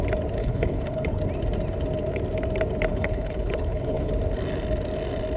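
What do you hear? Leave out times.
Steady rumble of a bicycle's tyres on asphalt mixed with wind noise, picked up by a bike-mounted action camera, with scattered light rattling clicks from the bike.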